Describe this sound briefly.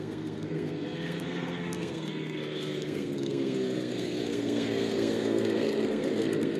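Ice speedway motorcycles racing around the ice track, several engines overlapping, each rising and falling in pitch as the riders open up on the straights and back off into the turns.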